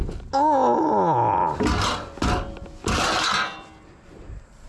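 Heavy thunks and knocks from work on a pop-up camper's frame: a sharp knock, a man's long falling groan of 'oh', two more knocks, then a longer rough scraping noise about three seconds in.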